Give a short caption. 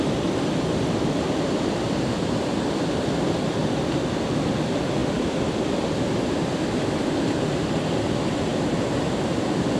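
Steady rush of whitewater pouring over rocks from a spillway into a creek pool, an unbroken, even roar of moving water.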